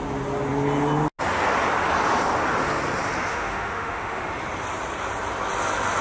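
Road traffic: a vehicle engine hums with a slowly rising pitch, the sound cuts out for an instant, then a steady wash of passing cars follows, swelling now and then.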